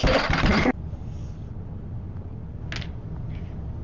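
Small hard game pieces clattering loudly together for about the first second, stopping suddenly; about two seconds later comes a single light click of a checker set down on the board.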